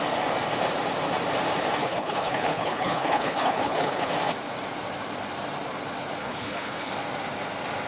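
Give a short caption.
STLP400 feed pellet line running: the pellet mill and screw feeder give a steady mechanical hum with a low steady tone.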